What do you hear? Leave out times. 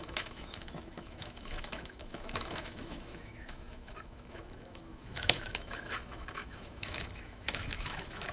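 Plastic baling straps crinkling and rustling as they are bent and folded up by hand, with scattered light clicks and snaps as the strips flex and slap against each other.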